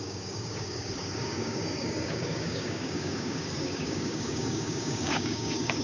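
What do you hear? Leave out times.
Outdoor ambience with a steady high hiss and a low rumble.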